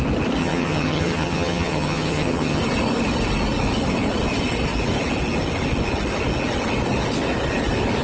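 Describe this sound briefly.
Loud, steady rumbling noise of wind buffeting the microphone, mixed with passing street traffic.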